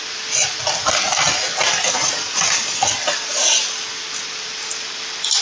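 Potato chips crunching as they are chewed close to the microphone: a quick run of crisp cracks for about three seconds, then one more sharp crack near the end.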